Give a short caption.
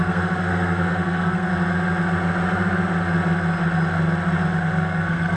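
DJI Phantom quadcopter's motors and propellers buzzing steadily in flight, heard through the GoPro's waterproof housing mounted on the drone.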